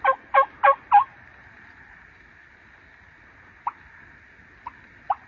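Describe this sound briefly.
Hen turkey yelps on a hand-held turkey call.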